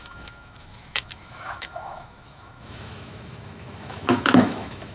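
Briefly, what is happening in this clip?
Household handling sounds: a few soft thumps and rustles.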